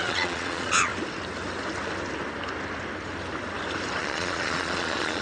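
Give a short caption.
Black-headed gulls calling: scattered short calls, some in quick runs.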